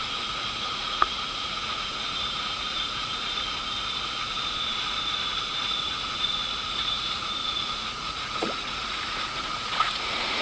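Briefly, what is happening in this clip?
Rainforest ambience: a steady high drone of insects.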